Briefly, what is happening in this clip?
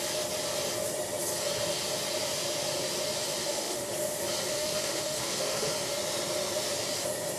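Dental suction running with a steady hiss over a steady hum.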